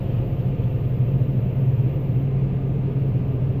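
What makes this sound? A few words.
train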